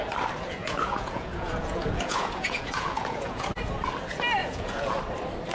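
Pickleball paddles hitting a plastic ball: a string of irregular sharp pops over background voices.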